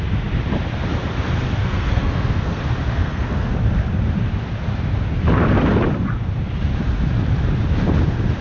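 Wind buffeting an action camera's microphone on a moving bicycle, a loud, steady rumble. A stronger rush of noise comes about five seconds in and lasts well under a second.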